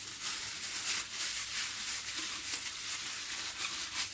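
Thin plastic bag crinkling and a bamboo sushi mat rubbing as hands roll and press a sushi roll, an irregular scratchy rustle.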